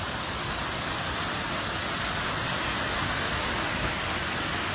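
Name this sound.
floodwater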